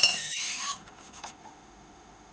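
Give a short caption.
A few light metal clicks and a short clatter of tongs on the oven's wire mesh rack.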